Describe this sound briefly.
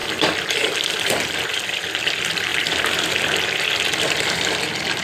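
Curry with added water boiling in a pan, a steady bubbling sizzle that sounds like rain falling.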